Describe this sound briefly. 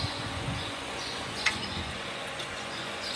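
Hinge joint fence machine, which is driven by an electric motor, running with a steady hum and scattered sharp metallic clicks.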